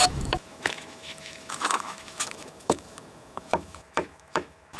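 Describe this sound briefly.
Hand woodworking on a stick.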